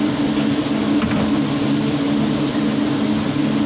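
Steady mechanical hum with a few low steady tones, from a running machine such as a fan or air conditioner, with one short knock a little over a second in.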